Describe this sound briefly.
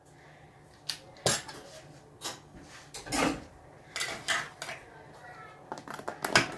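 A knife cutting through pizza crust and scraping on the metal baking tray: a series of scattered short clicks and scrapes.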